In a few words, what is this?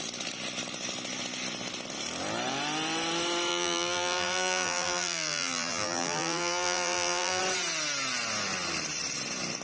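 brush cutter engine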